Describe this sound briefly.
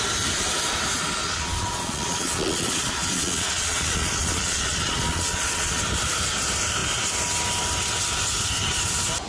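Steady jet turbine noise.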